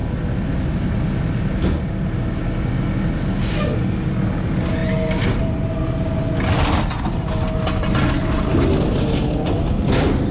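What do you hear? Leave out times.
Peterbilt McNeilus ZR garbage truck pulling to a stop. Its diesel engine drops in pitch.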